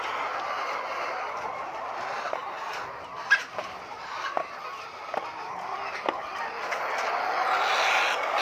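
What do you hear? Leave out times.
A flock of caged young laying hens clucking.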